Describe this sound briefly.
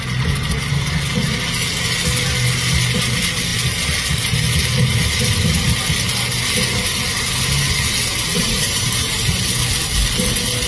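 Hot oil sizzling in a small cast-iron skillet as crab rangoons fry.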